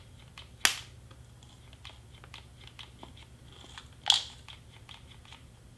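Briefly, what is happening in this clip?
Handling noise of craft work: light clicks and taps of a plastic shaker dome and a cordless hot glue gun being worked over a cutting mat.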